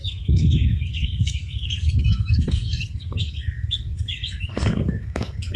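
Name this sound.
birds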